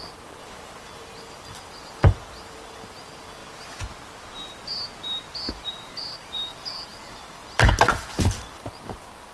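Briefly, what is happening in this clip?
Fiskars X25 splitting axe chopping firewood, one-handed.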